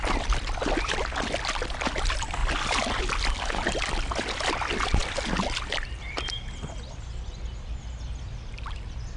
inside the pool, mariborski otok - whirl ... in pool